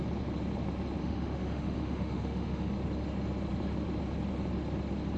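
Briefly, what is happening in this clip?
Caterpillar C13 ACERT diesel engine of a NABI 40-SFW transit bus, heard from the rear seats.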